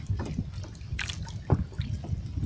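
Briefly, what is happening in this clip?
Small waves lapping and sloshing against the hull and outrigger of a small outrigger canoe.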